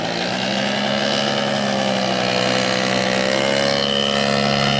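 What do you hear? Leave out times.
Small engine of a radio-controlled model helicopter running steadily throughout.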